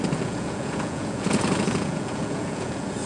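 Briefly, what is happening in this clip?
Vehicle driving slowly along a park road, heard from inside the cabin: a steady engine and tyre rumble, swelling louder a few times.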